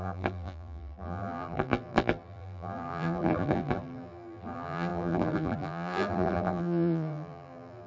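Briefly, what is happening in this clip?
Volkswagen Golf R's turbocharged 2.0-litre four-cylinder revved up and down several times through its quad exhaust.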